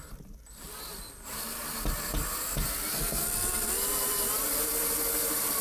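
Cordless DeWalt drill driving a screw: a few sharp clicks, then from about a second and a half in the motor runs steadily, its whine rising a little and then holding until it stops at the end.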